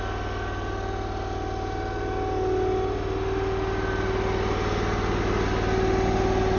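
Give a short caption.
Mini skid steer engine running steadily.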